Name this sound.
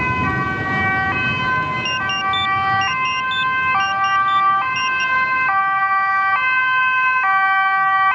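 police siren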